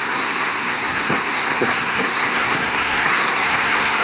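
Rushing stream water: a steady hiss of flowing, churning water with faint gurgles, growing slightly louder.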